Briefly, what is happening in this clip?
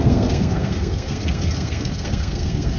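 Rain falling steadily during a thunderstorm.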